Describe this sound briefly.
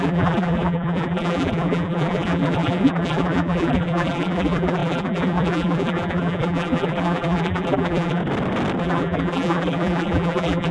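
Motorcycle engine running steadily at cruising speed under a thick rush of wind noise on the microphone, very loud throughout with no pauses or changes in pitch.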